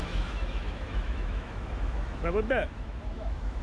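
Roadside background noise: a steady low rumble of traffic, with a short burst of speech about two and a half seconds in.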